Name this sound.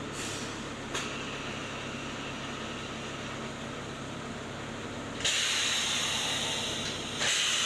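brick machine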